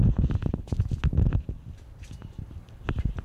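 Handling noise: a fast, irregular run of thumps and rustles for about two seconds, then a few lighter clicks near the end.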